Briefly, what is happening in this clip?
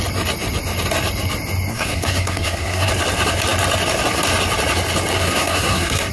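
Jiffy Pop popcorn shaken in its foil pan over a campfire: kernels popping inside as scattered sharp pops over a steady rustle.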